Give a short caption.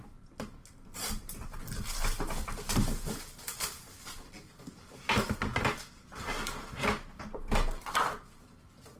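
Hockey trading cards and their foil pack wrappers being handled: irregular rustling and crinkling with sharp clicks and taps as cards are shuffled and stacked on a counter.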